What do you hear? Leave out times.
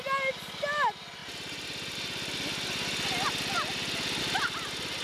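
Cub Cadet riding lawn mower's engine running steadily, with a few short shouts from voices over it.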